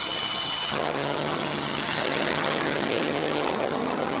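Jet engine of a jet-powered school bus running at full power on a drag-strip launch: a loud, steady rush of noise. A thin high whine drops away about a second in as the sound fills in lower down.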